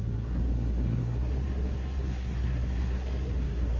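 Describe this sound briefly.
Mitsubishi L300 pickup's engine running under way, heard from inside the cab.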